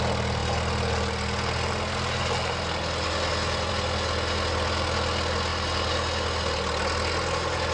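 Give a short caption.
1954 International Super M TA tractor's four-cylinder engine running steadily through its vertical exhaust stack as the tractor is driven slowly, with no change in engine speed.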